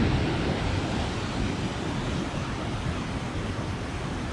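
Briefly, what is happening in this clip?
Mountain waterfall and cascade rushing over granite rocks.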